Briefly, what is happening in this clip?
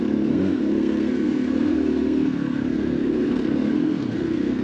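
KTM 500 EXC dirt bike's single-cylinder four-stroke engine running under load, its pitch rising and falling as the throttle is worked.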